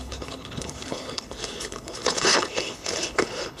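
Plastic pack wrapping on a timber pack crinkling in a few short rustles as it is handled and pulled aside to show the boards, the loudest about halfway through.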